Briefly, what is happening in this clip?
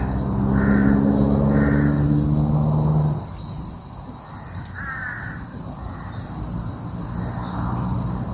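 Outdoor ambience: a steady high insect drone with fast, regular ticking, over which crows caw in short groups of two or three.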